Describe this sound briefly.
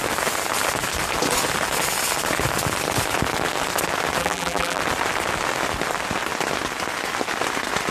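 Rain pattering on a tent's fabric and clear plastic window: a steady dense hiss full of quick sharp drop ticks.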